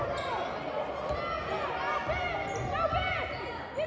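Indoor basketball game: many short, high sneaker squeaks on the hardwood court, over the repeated thud of the ball bouncing, with voices in the background.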